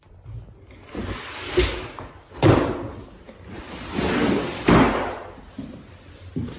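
Footsteps and sharp thuds on bare wooden subfloor boards, with two loud knocks about two and a half and five seconds in and rustling between them.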